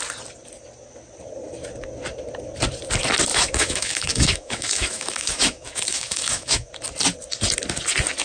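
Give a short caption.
Hands squishing, stretching and folding glossy glitter slime, making a dense run of sticky crackles, clicks and little pops, with two short lulls.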